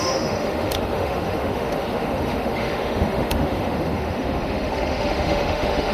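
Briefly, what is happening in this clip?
A train rolling slowly along the station tracks: a steady rumble of wheels on rail.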